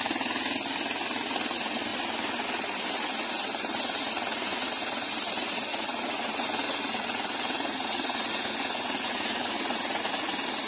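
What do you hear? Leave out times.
Airbus H145 twin-turbine helicopter running on the ground with its rotors turning: a steady high whine over an even rush of rotor and engine noise.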